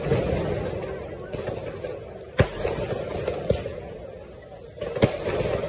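Diwali sky-shot aerial fireworks bursting overhead: sharp bangs at the start, about two seconds in, once more weaker, and again near the end. Each bang is followed by a rumbling, crackly tail that fades away.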